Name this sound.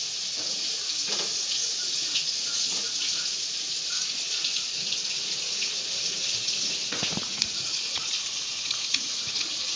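frying oil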